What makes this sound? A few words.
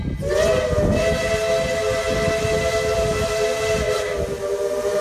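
steam whistle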